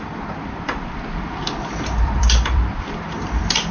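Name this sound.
hand tool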